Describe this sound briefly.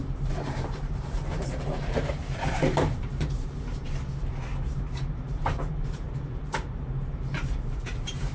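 A cardboard card box handled and opened with gloved hands: scattered sharp knocks and taps as it is set down and the lid taken off, over a steady low hum.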